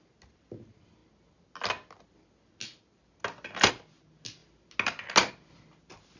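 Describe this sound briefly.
Board game components being handled and set into a 3D-printed plastic box insert: irregular clicks, taps and short rustles, in clusters with brief pauses.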